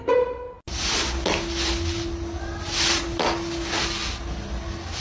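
Two sharp smacks about two seconds apart over a steady low hum.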